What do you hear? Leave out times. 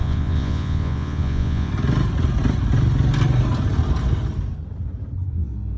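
Off-road motorcycle engine running and revving unevenly as the bike climbs a rocky hillside under load.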